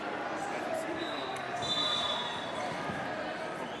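Crowd murmur and scattered voices in a large arena hall, with a faint thin high-pitched tone, like a distant whistle, about a second in and again near the end.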